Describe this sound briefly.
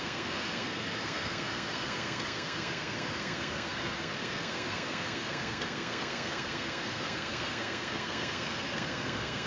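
Steady rush of air over a glider in flight, heard inside the cockpit with no engine running.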